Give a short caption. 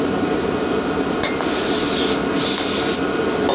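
Two quick runs of light hammer taps on a vintage tractor's fuel injection pump held in a vise, knocking it apart.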